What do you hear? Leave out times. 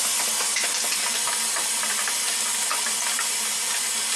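Water and powdered adhesive being mixed in a plastic bucket standing in a steel sink: scattered knocks, taps and scrapes against the bucket and stirring, over a steady hiss.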